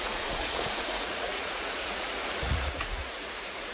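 Small rocky creek flowing steadily, a continuous rush of water. There is one dull low thump about two and a half seconds in.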